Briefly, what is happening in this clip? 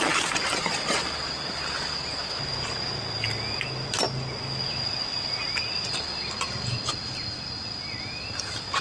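A steady, high insect drone, with scattered clicks and rustling of leaves and stems as garden vegetables are picked and handled by hand.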